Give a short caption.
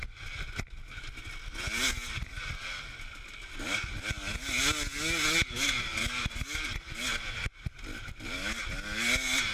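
Dirt bike engine revving hard, its pitch climbing and dropping again and again as the rider throttles on and off over a rough dirt track, with knocks and rattles from the bike over the bumps.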